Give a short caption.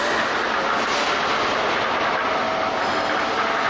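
Automated coil-packing line gantry machinery running: a steady motor hum with a few sharp knocks and clanks.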